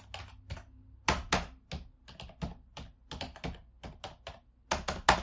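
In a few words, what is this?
clicks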